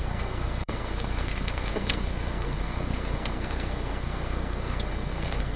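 A Samsung GT-8000 laptop being tipped and shaken to free its loosened keyboard screws: small scattered clicks and rattles of screws and plastic case. These are heard over a steady low electrical hum that cuts out for an instant about half a second in.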